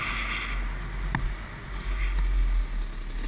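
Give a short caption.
Dirt bike engine heard from the rider's helmet camera, its pitch rising and falling again and again as it accelerates, changes gear and backs off, with wind buffeting the microphone.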